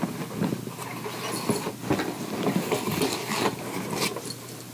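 Hands handling small objects close to the microphone: a quick, uneven run of light scratches, rustles and clicks that dies away near the end.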